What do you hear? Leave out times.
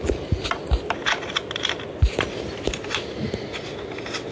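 A scattered run of small sharp clicks and taps with a couple of dull knocks, from ring terminals, a bolt and a washer being handled and fitted by hand inside a 3D printer's metal power-supply bay.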